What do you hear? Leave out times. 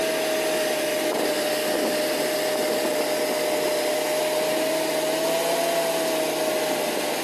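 Six-wheeled Zyryanin all-terrain vehicle's engine working steadily with a whine that wavers slightly in pitch as the vehicle crawls through deep mud and water.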